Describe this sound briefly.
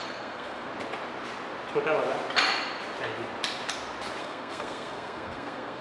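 Sharp metallic clinks with a brief ring as a paintbrush sweeps sand off a metal permeameter mould and knocks against the mould and its threaded tie rods.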